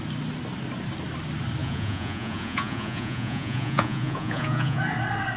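Water sloshing and dripping as hands wash chilies and limes in an aluminium basin, with a few sharp clicks, over a steady low hum.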